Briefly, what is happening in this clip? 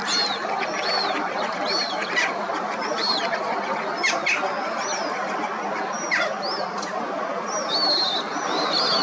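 Young black-necked grebes giving high, thin begging peeps.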